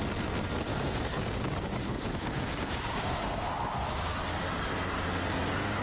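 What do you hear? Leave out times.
Rotax Max Senior 125 cc two-stroke kart engine running hard through a lap, heard close up from the driver's helmet. Its pitch rises and falls again and again as it revs out and drops off for corners.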